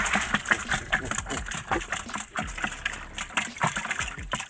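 Water pouring and splashing inside a small boat, in a quick irregular run of small splashes and sloshes.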